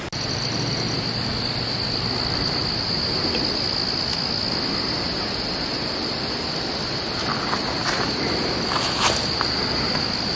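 Forest insects trilling, one steady unbroken high-pitched drone, which comes in after a brief dropout just after the start. A few short rustles or footsteps near the end.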